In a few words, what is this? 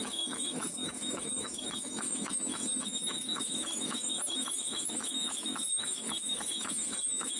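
horse hooves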